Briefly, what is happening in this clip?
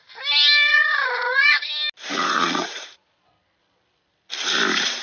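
A run of animal calls.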